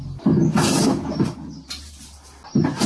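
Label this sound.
hand plane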